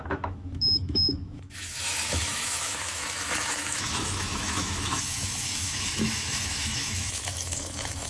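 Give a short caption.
Kitchen work.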